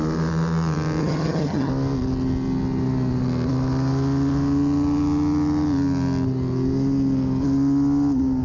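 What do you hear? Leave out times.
A 140cc single-cylinder four-stroke pit bike engine heard onboard at racing speed, its note climbing as it accelerates and falling as it slows into corners, again and again.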